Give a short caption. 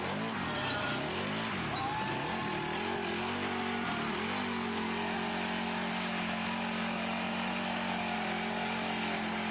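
Tractor-tire mud truck's engine running hard and steady.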